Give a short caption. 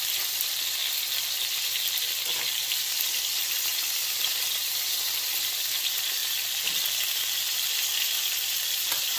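Flour-dredged cube steaks frying in shallow vegetable oil in a cast iron pan, a steady hiss of sizzling as they brown over medium-high heat.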